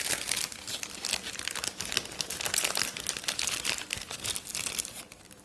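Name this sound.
plastic bag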